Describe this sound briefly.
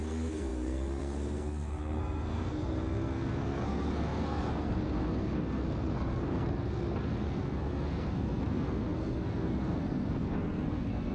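Quad bike (ATV) engine being ridden under throttle.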